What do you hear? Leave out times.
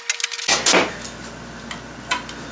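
Scattered knocks, clanks and clicks of the heavy cast-iron head unit of an antique Sipp drill press being shifted and worked by hand.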